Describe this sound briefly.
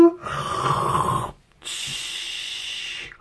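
Snoring for a sleeping toy figure.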